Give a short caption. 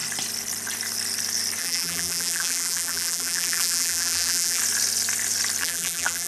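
Besan-battered rohu fish pieces sizzling in hot mustard oil in a wok. The oil hisses steadily.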